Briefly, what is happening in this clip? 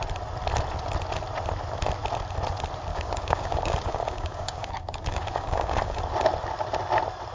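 Mountain bike descending a rough gravel and rocky trail: the bike rattles and the tyres crunch over loose stones, with wind buffeting the microphone.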